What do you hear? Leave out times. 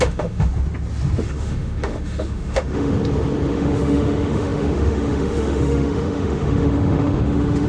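A few knocks and clicks of handling on a boat deck.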